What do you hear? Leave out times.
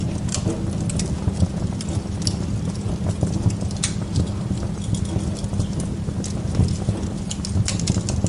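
Wood fire crackling faintly.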